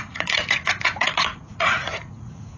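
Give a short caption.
Eggs being beaten in a bowl with a metal spoon.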